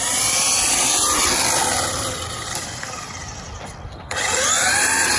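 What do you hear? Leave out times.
Traxxas Ford Mustang RC car's electric motor and drivetrain whining, the pitch rising and falling again and again as it speeds up and slows down, with tyre noise on asphalt. The sound drops out briefly a few times.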